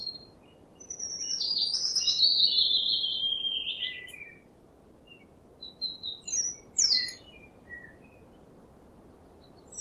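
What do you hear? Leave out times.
Songbirds chirping and trilling in bursts with short quiet gaps, over a faint steady background hum.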